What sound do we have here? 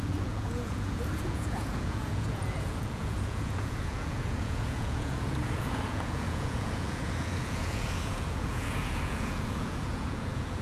Soundscapes > Urban
City street with traffic and people passing by, traffic lights beep and people talking.
people, town, street, traffic